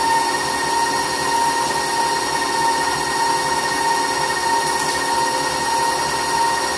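Electric stand mixer running at a steady speed, a constant motor whine, beating butter, sugars and an egg into cookie dough.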